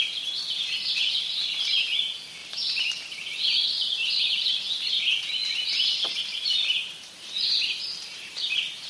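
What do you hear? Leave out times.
Dawn chorus of several songbirds singing densely and without a break, over a steady hiss of light rain.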